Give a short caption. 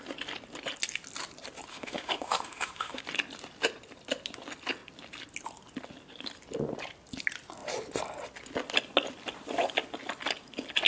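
Close-miked eating sounds: a person chewing and crunching on lobster claw meat and shredded green papaya salad, with wet mouth sounds and irregular crisp bites.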